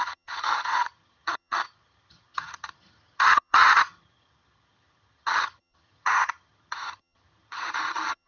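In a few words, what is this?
spirit box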